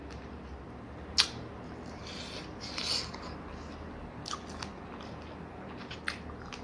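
A person chewing a mouthful of fresh strawberry, with a few sharp mouth clicks, the loudest about one and a half seconds in and again near the end.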